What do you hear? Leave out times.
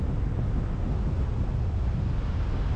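Steady low wind rumble buffeting the microphone of a moving car, mixed with road noise.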